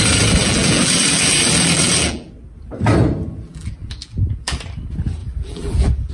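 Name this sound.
cordless drill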